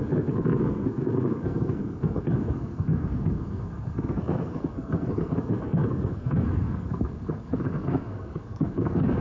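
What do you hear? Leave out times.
Distant aerial fireworks bursting in a dense, continuous barrage of pops and crackles.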